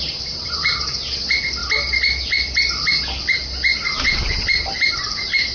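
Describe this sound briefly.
Forest calls.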